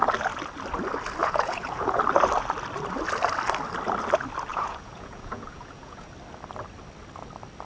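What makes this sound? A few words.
kayak paddle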